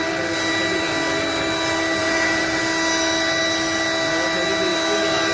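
CNC wood router spindle running with a steady whine of several fixed tones while its bit routes a groove pattern into a wooden board.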